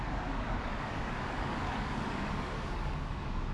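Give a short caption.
Road traffic on a town street.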